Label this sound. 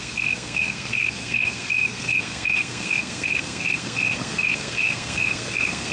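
cricket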